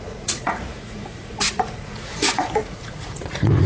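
Hand trigger spray bottle misting a doll's hair: three short spritzes about a second apart. Near the end comes a loud low bump from handling.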